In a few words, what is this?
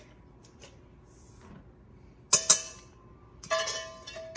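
hand mixer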